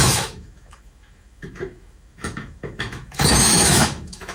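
Cordless drill-driver whirring in two short bursts, briefly at the start and again about three and a half seconds in, backing screws out of a metal cover plate. A few light clicks come in between.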